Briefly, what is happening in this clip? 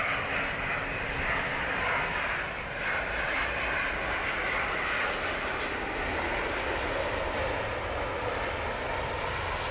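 Airbus A350-900 airliner's Rolls-Royce Trent XWB engines through a landing, heard as a steady jet rush with a fan whine.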